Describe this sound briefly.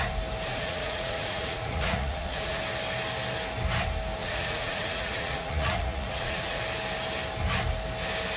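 CNC lathe cutting a thread on a spinning metal part in repeated passes.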